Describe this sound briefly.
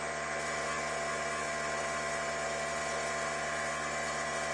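A small electric motor running steadily.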